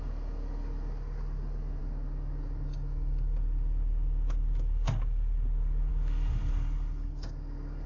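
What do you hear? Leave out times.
Heavy truck's diesel engine idling steadily.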